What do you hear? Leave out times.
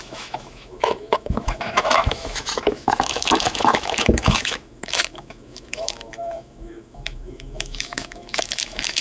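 Cardboard trading-card hobby box being opened and a foil-wrapped card pack crinkling as it is pulled out and handled: scattered short rustles, crinkles and taps with quiet gaps between them.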